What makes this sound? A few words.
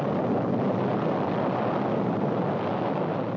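explosion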